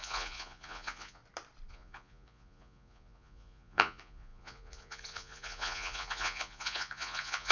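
Foil trading-card pack wrappers crinkling and tearing as packs are opened and the cards handled, with a sharp tap about halfway through and another near the end.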